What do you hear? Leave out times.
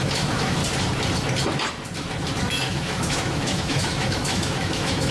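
Overhead line shaft and flat leather belt drive running, a steady dense clatter of small clicks that briefly drops away a few times, with metal clinks from a key tightening the jaws of a four-jaw lathe chuck.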